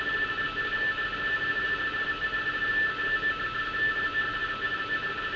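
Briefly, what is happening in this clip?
Radioteletype (RTTY) signal from a Target HF3 shortwave receiver: a steady two-tone warble, two tones about 450 Hz apart alternating as the data comes in, over shortwave hiss. It carries a German coastguard navigational warning as text.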